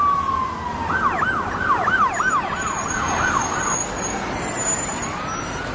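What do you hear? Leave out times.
Emergency-vehicle siren.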